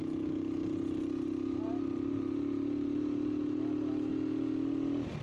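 Motorcycle engine running steadily under way, heard from on the bike. The engine note dips briefly about four and a half seconds in, then picks up again.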